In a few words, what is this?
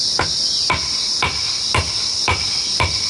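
mallet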